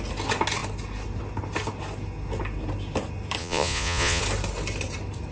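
A spoon scraping and tapping inside a plastic drink-mix pouch, the pouch crinkling, as Tang powder is scooped out and tipped into a glass of water. Faint scattered clicks throughout, with a short rustling hiss about three and a half seconds in.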